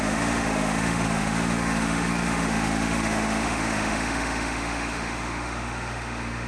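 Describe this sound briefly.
Diesel tractor engine running steadily.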